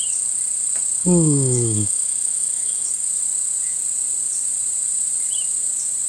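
Insects shrilling steadily at a high pitch. About one and a half seconds in, a man's voice makes one short sound lasting under a second.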